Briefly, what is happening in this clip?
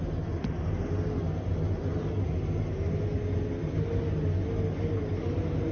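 A motor engine running steadily, with a low hum and a whining tone that wavers up and down in pitch.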